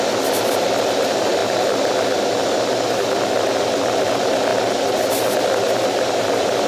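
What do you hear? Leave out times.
F/A-18's twin jet engines running steadily on the carrier deck, heard from the cockpit as a loud, even rushing noise.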